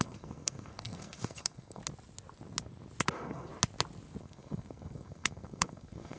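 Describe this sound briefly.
Wood fire crackling in a Firebox folding stove, with sharp irregular pops and snaps.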